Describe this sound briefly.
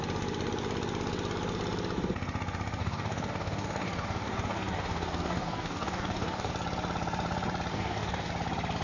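Single-cylinder diesel engine of a công nông two-wheel tractor running with a rapid, steady chugging beat while it pulls a trailer of logs.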